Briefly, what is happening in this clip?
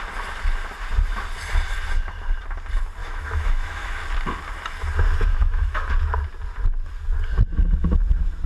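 Muffled low rumble with scattered knocks and bumps from a firefighter's body-worn camera as he moves and handles gear.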